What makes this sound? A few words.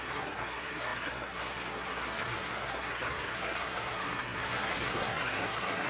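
hiss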